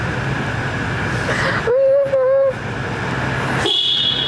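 Toyota LandCruiser 79 Series engine running as the vehicle is driven slowly out of the workshop. About two seconds in there is a loud held tone, broken once, and near the end a brief high squeal.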